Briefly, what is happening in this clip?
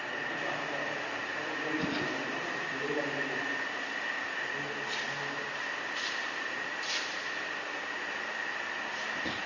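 Steady hiss with a constant high-pitched whine, under a faint murmur of voices, with a few light clicks.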